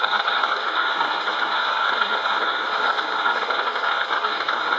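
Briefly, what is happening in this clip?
Steady diesel engine sound from a model diesel locomotive's onboard sound system as it runs along the layout, mixed with the general hubbub of an exhibition hall.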